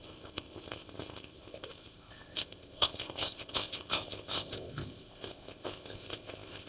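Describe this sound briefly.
A person chewing a mouthful of rice and dal.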